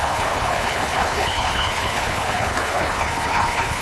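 Steady outdoor background noise, an even hiss over a low rumble, with a few faint thin tones drifting over it.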